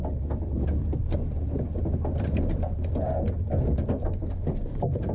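Renault Clio 172 turbo race car's engine running steadily, heard inside the stripped cabin, with many sharp clicks and rattles over it. The drone changes about four and a half seconds in.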